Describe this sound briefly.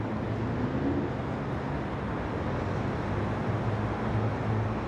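Steady road traffic noise: a constant wash of tyre and engine sound from passing cars, with a low hum underneath.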